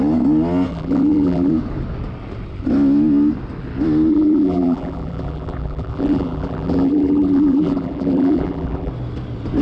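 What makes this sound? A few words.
motorcycle engine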